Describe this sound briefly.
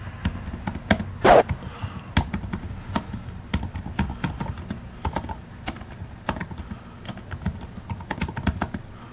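Scattered light clicks of typing on a computer keyboard.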